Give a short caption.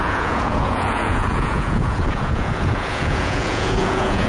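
Class 57 diesel locomotive passing at the head of a train of coaches.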